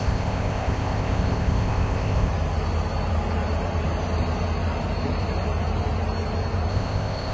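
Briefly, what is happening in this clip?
Passenger train of stainless-steel coaches rolling past.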